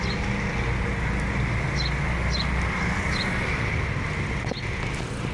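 Steady low motor hum, with short high chirps every half second or so like a small bird's and one sharp click near the end.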